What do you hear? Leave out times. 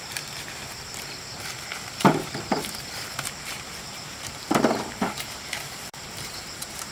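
Chopping.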